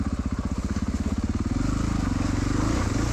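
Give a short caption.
KTM 450 four-stroke single-cylinder enduro motorcycle engine running at low, lugging revs under load on a trail ride. The throttle blips and the revs rise and fall a few times.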